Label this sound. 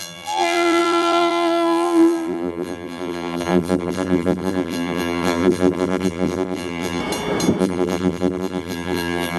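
train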